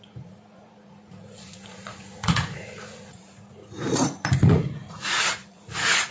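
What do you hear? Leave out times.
Inverter welder circuit board handled on a workbench.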